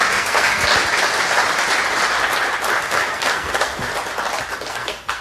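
Audience applauding: many hands clapping together in a dense, even patter that dies away near the end.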